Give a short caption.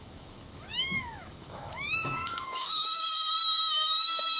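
Kittens meowing.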